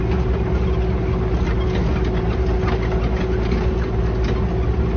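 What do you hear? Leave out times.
Small excavator's diesel engine running steadily, heard from inside the cab as the machine travels across the yard, with a steady high tone over the engine note.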